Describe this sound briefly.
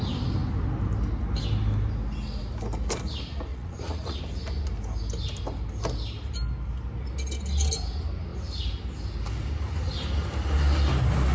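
Small clinks and clicks of hands handling a halogen headlight bulb and fitting it into a car's headlight housing, with birds chirping in the background.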